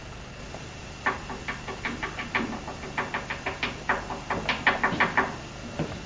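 Quick taps of a flat blade's edge on a hard desktop as white powder is chopped into a line, about five light clicks a second. They start about half a second in and stop shortly before the end.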